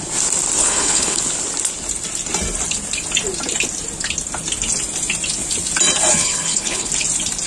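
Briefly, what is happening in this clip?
Battered chicken pakoras deep-frying in hot oil in a wok, a steady sizzle, with a few sharp clinks of a metal spatula against the pan.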